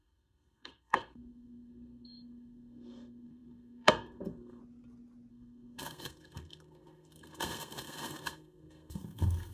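Handling sounds: a few sharp clicks as a tablet's folio cover is opened, over a faint steady hum. About six seconds in, kitchen handling follows: rustling and slices of bread set down in a frying pan with soft thuds.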